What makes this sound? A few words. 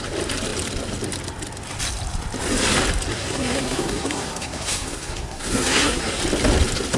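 crawfish scooping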